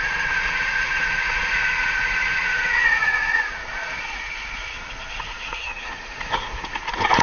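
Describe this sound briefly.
Steady wind rush over a camera microphone carried in flight under a tandem paraglider.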